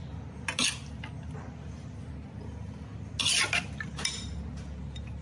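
Metal spatula scraping and clinking against a metal wok while scooping out stir-fried food: one short scrape about half a second in and a longer clatter of scrapes around four seconds, over a steady low hum.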